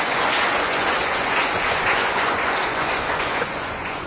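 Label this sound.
applause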